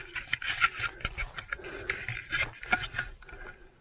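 Irregular light scraping and crunching sounds, many short clicks in quick, uneven succession.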